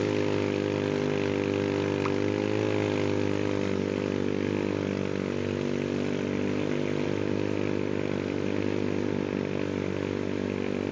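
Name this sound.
scooter engine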